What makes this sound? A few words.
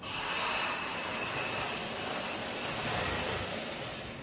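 sewing machine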